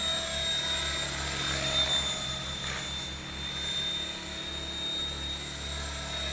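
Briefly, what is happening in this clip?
Mikado Logo 600 electric RC helicopter in flight: rotor blades whirring over a steady high whine, swelling and fading several times as it flies back and forth.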